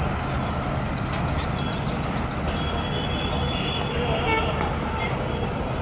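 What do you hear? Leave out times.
Insects chirping in a steady, fast-pulsing high chorus.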